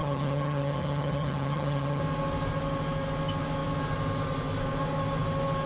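Tractor engine and PTO-driven Krone Comprima baler running steadily in pickup mode, heard from inside the tractor cab: an even drone with a constant whine.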